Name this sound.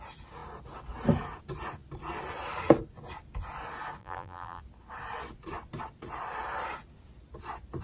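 paintbrush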